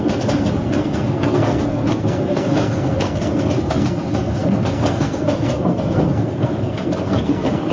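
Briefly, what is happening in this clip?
Passenger train carriage running at speed, heard at its open doorway: steady rumble with wheels clattering over the rail joints.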